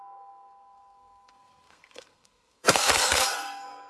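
The ringing of steel targets hit by an AR-style rifle fades away. About three seconds in comes a quick string of about four rifle shots, and the steel rings again.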